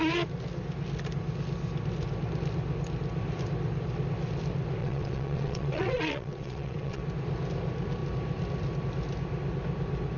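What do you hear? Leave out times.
Car cabin while driving in the rain: a steady drone of engine and tyres.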